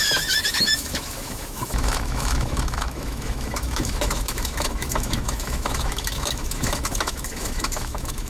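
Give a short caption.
A 4x4 driving slowly over a rough dirt track, heard from inside.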